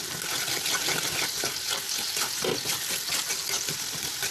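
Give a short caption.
Oil and melting sugar syrup sizzling in an iron karahi while a wooden spatula stirs, with a few sharp knocks of the spatula against the pan.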